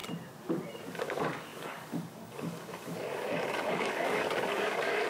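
Fisher-Price plastic toy bubble lawnmower clicking and rattling as it is pushed across grass. From about halfway through, a steady rushing noise rises and grows louder.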